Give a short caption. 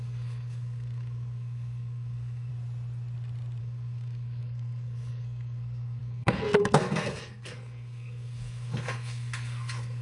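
A steady low hum.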